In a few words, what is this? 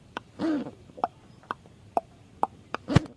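pigeon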